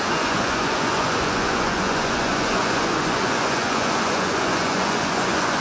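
Fast-flowing mountain stream rushing in white water: a loud, steady, even wash of water noise.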